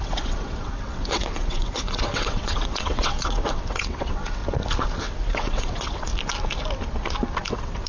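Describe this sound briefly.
Close-miked eating: a person biting and chewing food, with many sharp, irregular mouth clicks.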